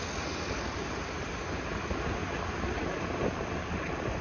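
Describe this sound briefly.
City road traffic heard from a moving scooter: a steady mix of engine and road noise.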